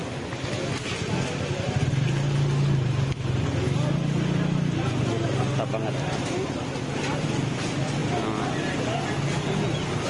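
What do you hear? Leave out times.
Busy street bustle.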